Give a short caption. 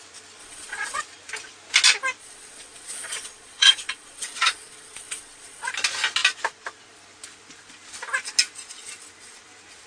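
Scattered knocks, clacks and short scrapes of wooden platform bed-frame rails and parts being handled and set in place.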